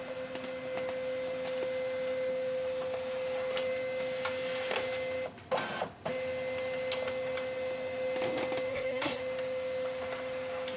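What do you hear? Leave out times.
Brother DCP-L2550DW laser all-in-one's automatic document feeder drawing a page through the scanner: a steady motor whine with light clicks.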